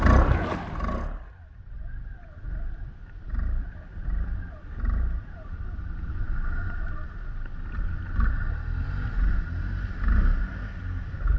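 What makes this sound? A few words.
ATV engine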